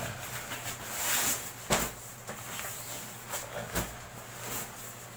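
Military sleeping bag and its stuff sack rustling as the bag is pulled out and spread flat, with two thumps about two and four seconds in.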